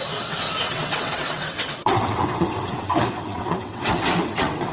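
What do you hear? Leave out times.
Komatsu crawler excavator with its diesel engine running steadily while the steel bucket scrapes and shoves through broken rock.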